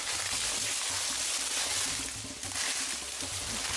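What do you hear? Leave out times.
Footsteps crunching through dry leaf litter and brush, with branches and leaves rustling as people push through thick undergrowth.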